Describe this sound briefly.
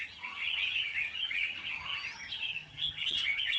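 Red-whiskered bulbul singing.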